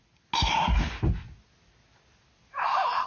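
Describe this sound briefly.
A man's theatrical dying noises.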